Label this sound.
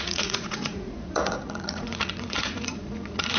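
blister pack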